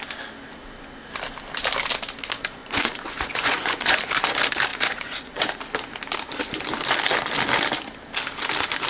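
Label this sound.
snack wrappers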